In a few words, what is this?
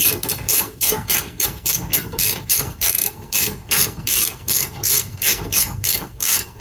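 ratchet wrench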